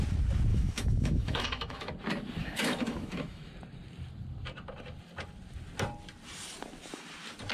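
Hands handling a mower's wire control cable and its fitting, with small clicks and rattles and a sharp click about three seconds in and another about six seconds in, over a low rumble in the first two seconds.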